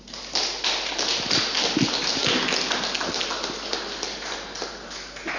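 Audience applauding: a dense patter of clapping that starts about half a second in and tapers off near the end.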